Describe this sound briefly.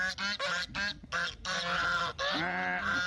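Several white domestic geese honking loudly and repeatedly.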